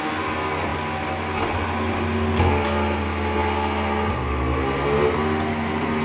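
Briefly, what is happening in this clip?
Escalera Stair Cat powered stair climber's electric drive running under load as it moves a cabinet on stairs: a steady mechanical drone that shifts in pitch a few times.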